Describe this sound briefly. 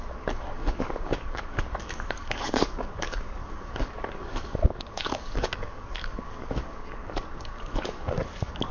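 Close-miked eating sounds: biting and chewing spoonfuls of a whipped-cream sponge cake topped with green grapes, with wet mouth clicks at irregular intervals.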